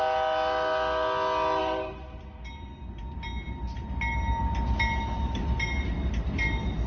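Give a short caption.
Freight train's lead diesel locomotive sounding its multi-chime air horn at a grade crossing.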